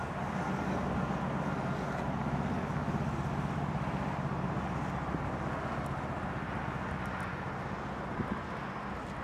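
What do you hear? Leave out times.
Steady rumble of steam locomotives working hard in the distance as they approach.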